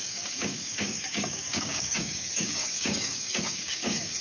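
Garlic, onion and tomato sizzling in hot oil in a large metal pot, with a ladle knocking and scraping against the pot as it is stirred, about three strokes a second.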